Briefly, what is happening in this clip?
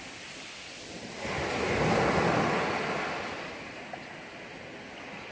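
Small waves breaking at the shore and washing up the sand.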